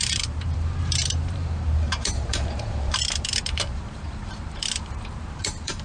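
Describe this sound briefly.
Torque wrench ratcheting on the wheel bolts, with sharp clicks at four points, each quickly doubled, as each bolt reaches the set torque. A steady low hum runs underneath.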